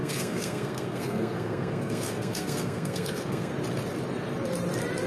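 Butter paper rustling and crinkling in short, scattered crackles as hands press it into a cake pan, over steady background room noise.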